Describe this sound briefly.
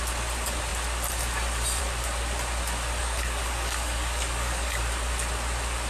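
Steady low hum, with scattered small clicks and smacks of someone chewing and picking at fried chicken with his fingers.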